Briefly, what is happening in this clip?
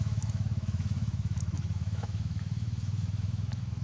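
An engine idling with a steady low rumble and a fast, even pulse, with a few faint ticks over it.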